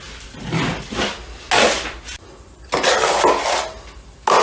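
Steel drywall taping knife scraping joint compound against a mud pan in several short strokes, loading the knife for the next coat. The loudest two are sharp scrapes, one about one and a half seconds in and one near the end.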